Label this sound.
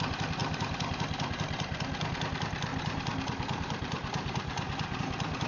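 go kart engine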